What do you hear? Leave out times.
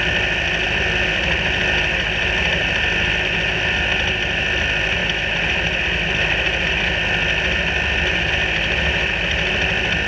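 Racing car engines idling steadily, heard from an open cockpit.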